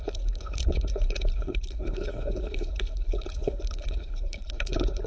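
Underwater ambience: bubbling, gurgling water with irregular small clicks and pops over a steady low rumble.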